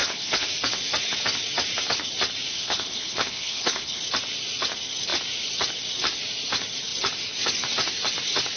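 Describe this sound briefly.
A three-servo hexapod robot walking.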